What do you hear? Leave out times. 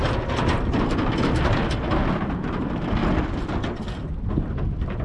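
Wind rumble and rolling road noise picked up by a bike-mounted GoPro Hero 10 on the move, with frequent small clicks and knocks.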